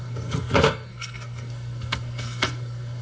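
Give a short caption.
Jars and containers being handled at an open refrigerator: a few sharp clicks and knocks.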